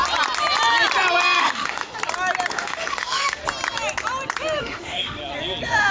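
High-pitched young voices shouting and chanting over one another, with a run of sharp hand claps in the first two seconds: a softball team cheering from the dugout.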